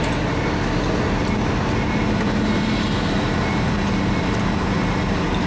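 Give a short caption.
Heavy diesel machinery running steadily during a crane lift.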